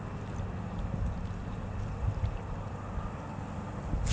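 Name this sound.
wind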